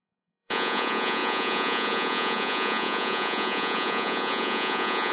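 Electric mixer grinder running at full speed, blending chopped muskmelon with milk and water into a shake. The loud, steady run starts suddenly about a second in and cuts off abruptly at the end.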